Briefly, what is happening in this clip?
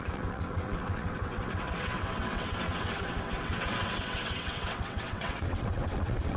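Rumely OilPull tractor engine running a sawmill, with a steady, even exhaust beat.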